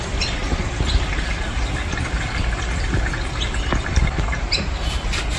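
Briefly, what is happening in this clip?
Premixed two-stroke fuel being poured from a plastic jerry can through its spout into a small outboard motor's built-in fuel tank, with short high chirps coming and going over it.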